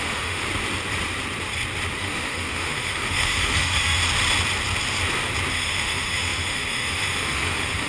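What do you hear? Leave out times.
Wind rushing over the microphone with the drone of a motor scooter riding along a road. It grows steadily louder.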